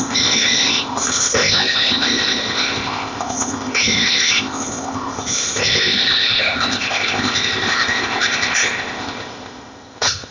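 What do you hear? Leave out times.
Bench drill press running with a 22 mm spade bit boring into a wooden board.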